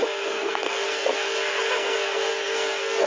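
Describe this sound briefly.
A steady hum throughout, with a few soft knocks and rubs as hands turn over and handle a laptop.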